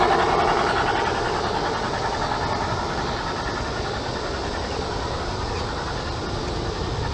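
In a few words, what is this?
model train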